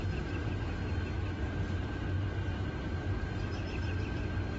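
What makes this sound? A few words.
ambient noise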